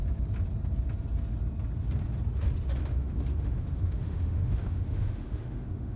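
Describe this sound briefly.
Engine and road rumble heard from inside the cab of a van being driven along a narrow road.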